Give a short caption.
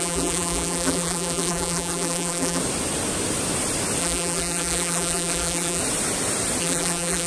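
Mountain stream rushing and cascading over boulders: a steady, even roar of white water.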